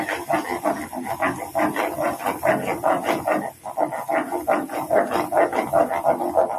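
Wooden spoon stirring and scraping in a coated wok while melted butter bubbles and sizzles and powdered milk is mixed in: a dense run of rapid crackles and pops.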